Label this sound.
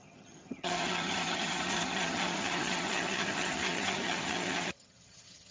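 blender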